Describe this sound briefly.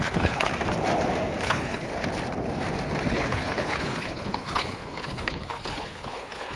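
Wind buffeting the microphone.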